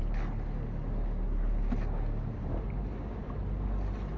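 A motorised bangka (outrigger boat) under way: its engine running steadily under the wash of sea water along the hull and outriggers, with a few brief splashes.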